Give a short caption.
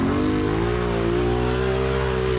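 Can-Am Renegade XMR ATV engine riding hard through a mud field. It starts as a rough, noisy rush with the pitch swinging up and down.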